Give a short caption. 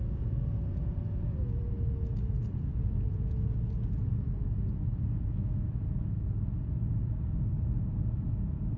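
Car driving along a street, heard from inside the cabin: a steady low rumble of road and engine noise, with a faint hum that drifts slightly in pitch.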